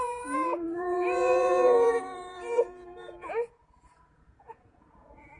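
Baby crying: two long wails, then a short one, after which it goes quiet about three and a half seconds in.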